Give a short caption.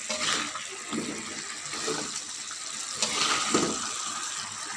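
A spatula stirring chicken feet through a wok of boiling chili spice sauce: irregular scrapes and knocks of the spatula against the pan over the wet bubbling and sloshing of the sauce.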